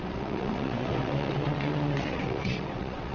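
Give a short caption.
Light clicks from handling a lightweight plastic phone tripod over a steady low hum.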